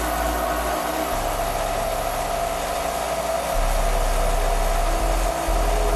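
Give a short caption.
Bench grinder running, its grinding wheel grinding a small hand-held metal part in a steady, unbroken grind.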